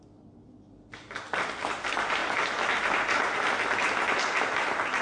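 Audience applause, breaking out suddenly about a second in and quickly swelling to steady clapping.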